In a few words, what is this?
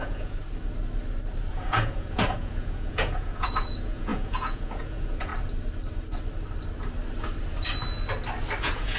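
tap water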